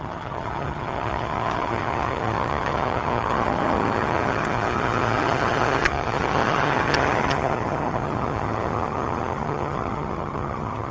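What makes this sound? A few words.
road traffic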